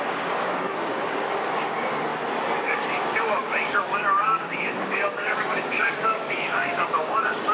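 Late model stock cars running on the oval as the field passes, a steady, loud engine noise, with voices heard over it from about three seconds in.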